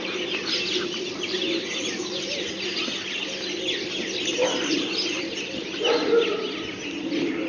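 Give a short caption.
Birds calling.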